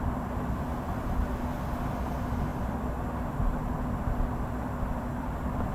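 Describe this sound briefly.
Steady background hiss with a constant low electrical-sounding hum, the room and microphone noise of the recording.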